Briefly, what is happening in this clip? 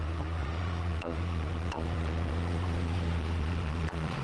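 A wooden mallet striking a chisel to cut a mortise into a round log post.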